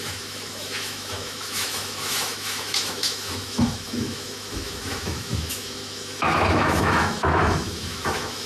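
Kitchen handling noises at the sink: soft rustling and light knocks, then, about six and a half seconds in, a loud rough noise lasting about a second that ends in a sharper, louder knock, like a cupboard or an object being moved and set down.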